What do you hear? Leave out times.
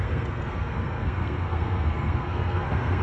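Street traffic below: a vehicle passes.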